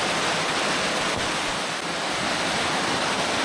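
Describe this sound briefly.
Rain-swollen cave stream cascading over sandstone ledges: a steady, loud rush of water, running high after heavy rain.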